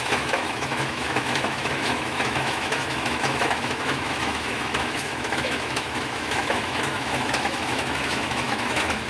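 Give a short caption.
Oil sizzling and crackling steadily as turon (banana spring rolls) deep-fry in a pan.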